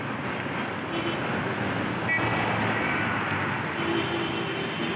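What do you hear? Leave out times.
Street traffic: a steady hum of car engines and tyres on the road.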